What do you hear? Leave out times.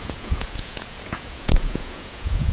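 Close-up crackling, clicking and scraping as a small white corded microphone is bitten and mouthed between the teeth, right against the capsule.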